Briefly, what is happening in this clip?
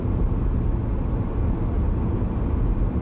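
Steady road noise of a car driving at speed, heard from inside the cabin: engine and tyres as one continuous low rumble, with a few faint ticks.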